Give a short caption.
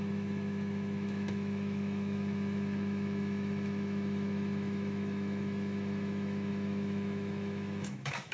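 Clicks and knocks of a plastic container and microwave door being handled.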